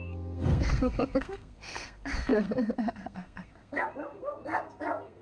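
Small dog barking and yipping in a series of short calls.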